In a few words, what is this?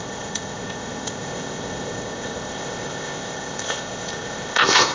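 scissors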